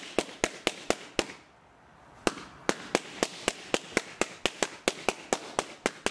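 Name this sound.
balloon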